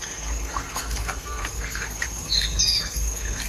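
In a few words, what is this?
bird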